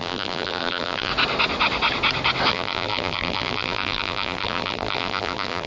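Dog panting hard and fast in an even rhythm, tired out after running.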